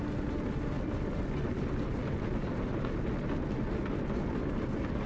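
Saturn V rocket's five F-1 first-stage engines at liftoff: a loud, steady, dense low rumble.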